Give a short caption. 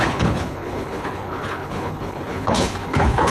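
Flurries of quick slaps and thuds as hands and forearms strike and block each other in a wing chun sparring drill, with stepping on the floor mats.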